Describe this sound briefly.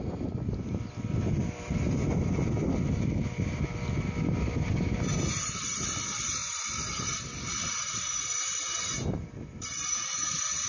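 Harbor Freight tile saw running and cutting rock.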